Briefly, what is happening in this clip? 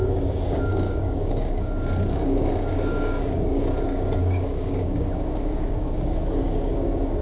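A truck engine runs with a steady low rumble.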